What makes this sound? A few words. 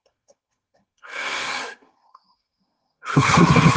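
breath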